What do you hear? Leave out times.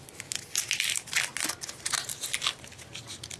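Handling noise of small plastic and metal kit items: scattered clicks, taps and short rustles as they are picked up and fiddled with by hand.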